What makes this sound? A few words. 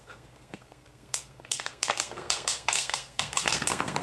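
dog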